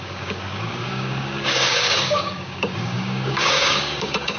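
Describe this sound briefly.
Steel parts clinking and tapping as a gear is fitted and worked into a wheel loader's planetary hub with hand tools.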